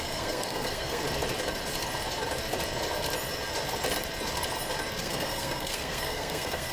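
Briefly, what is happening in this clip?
Belt-driven line-shaft lathe running while its cutting tool takes chips off a turning metal workpiece: a steady mechanical running noise with small ticks throughout.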